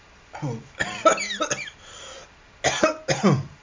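A man coughing harshly in two bouts, the second about two seconds after the first, each with rough, falling vocal sounds.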